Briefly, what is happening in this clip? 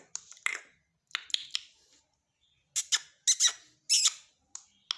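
Indian ringneck parakeet squeaking and making sharp clicking sounds in scattered short bursts, with a few rising-and-falling chirps.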